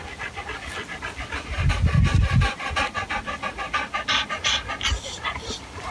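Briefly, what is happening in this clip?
A dog panting rapidly and rhythmically through the whole stretch.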